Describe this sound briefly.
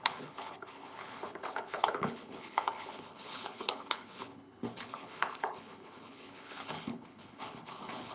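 A sheet of 80 g/m² office paper rustling and crackling as fingers fold and tuck in the edges of a paper origami boat, in irregular short crackles throughout.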